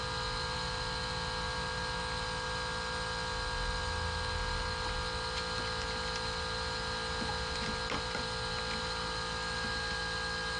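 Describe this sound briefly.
A steady hum of several fixed tones.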